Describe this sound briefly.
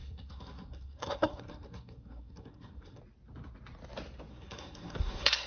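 Scattered light plastic clicks and taps as gaming-chair end caps are pushed into the holes in the backrest's plastic side bracket.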